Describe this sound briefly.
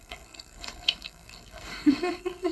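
Close-up eating sounds from chewing sushi: scattered soft mouth clicks and light chopstick taps.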